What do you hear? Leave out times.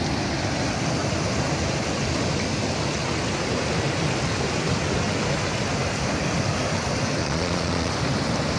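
Swollen, muddy floodwater rushing over a rocky waterfall and churning through rapids, a steady, loud rush of water.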